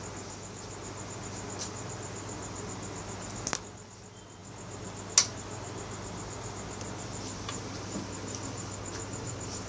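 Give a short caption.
A steady high-pitched trill of night insects over a low hum, broken by a handful of sharp clicks.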